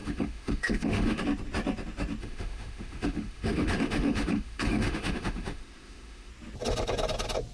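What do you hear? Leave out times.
Fine-toothed hand backsaw cutting boxwood.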